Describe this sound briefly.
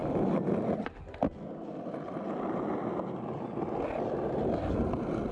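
Skateboard wheels rolling steadily over asphalt.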